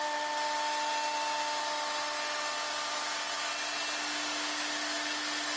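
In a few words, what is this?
router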